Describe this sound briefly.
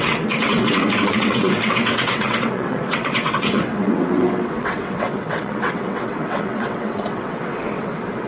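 Typing on a mechanical keyboard.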